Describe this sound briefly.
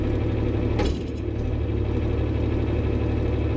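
John Deere tractor engine idling steadily.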